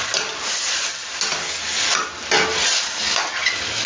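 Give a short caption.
Seasoned chicken pieces sizzling in a stainless steel pan of melted, browned sugar while a metal spoon stirs them.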